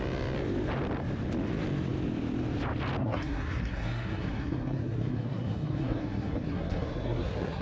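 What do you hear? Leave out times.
Dirt bike engine running on a trail ride, its revs rising and falling over and over with the throttle and gear changes.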